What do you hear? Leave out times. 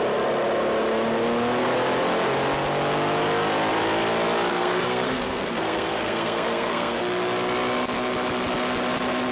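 Triumph Tiger 1200's three-cylinder engine pulling hard at speed, its pitch climbing and falling back several times as the bike accelerates and shifts, over a steady rush of wind and road noise.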